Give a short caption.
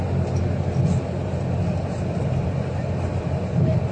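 MRT Putrajaya Line train running along an elevated viaduct, heard from inside the car.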